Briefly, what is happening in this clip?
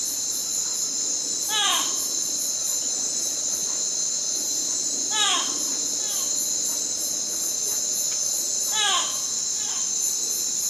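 Steady chorus of crickets and other insects.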